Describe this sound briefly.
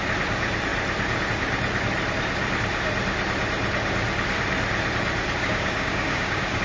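Band sawmill running steadily, its drive and blade turning over evenly while a large teak log is set on the carriage.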